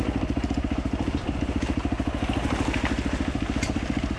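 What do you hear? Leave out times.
Enduro motorcycle engine ridden over rough trail.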